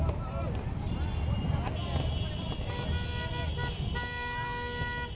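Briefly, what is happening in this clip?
Motorcycle and car horns tooting again and again in a street packed with slow-moving motorcycles and cars, over engine rumble and crowd voices.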